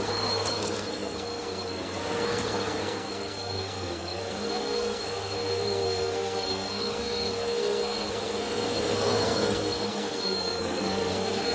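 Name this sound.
vacuum cleaner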